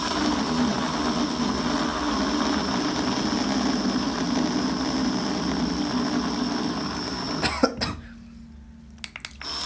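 Portable USB-rechargeable blender bottle running, its small blade whirring through an apple-and-milk shake: a steady whir with a thin high whine, on a battery the owner says is not fully charged. It cuts off with a click about seven and a half seconds in and is started again near the end.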